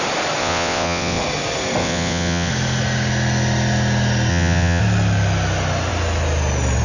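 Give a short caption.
Mercedes-Benz E63 AMG 4MATIC's twin-turbo V8 in a dyno run.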